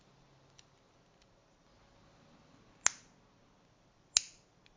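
Two sharp plastic clicks, about three seconds in and again just over a second later, as the pieces of a small Kinder Joy Natoons plastic toy figure snap into place, with faint handling ticks between.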